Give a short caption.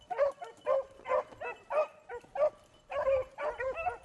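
A pack of beagles baying as they run a rabbit's track, many short overlapping bawls and chops.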